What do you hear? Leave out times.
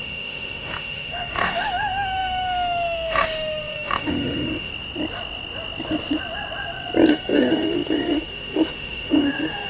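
Night ambience in a wooded swamp.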